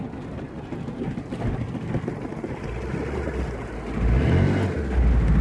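Motorboat engine of a Polsport Kasia runabout running under way, with water and wind rushing past. About three and a half seconds in, the engine note grows louder and its pitch wavers as the boat speeds up and turns.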